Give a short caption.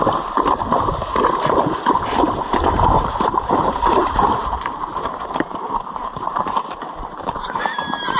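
Two horses wading across a shallow river, their legs splashing and sloshing through the water step after step.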